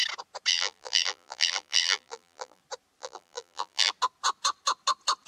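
Chukar partridge calling: a series of harsh, clucking chuk notes that speed up into a rapid run of about four or five a second near the end.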